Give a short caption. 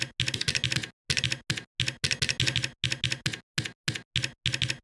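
Computer keyboard typing.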